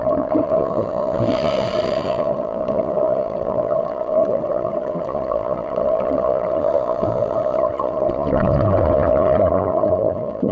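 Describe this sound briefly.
Scuba diver breathing through a regulator underwater.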